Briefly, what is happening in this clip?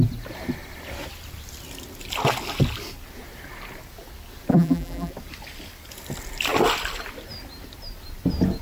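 Canoe pushed along on calm water by slow strokes.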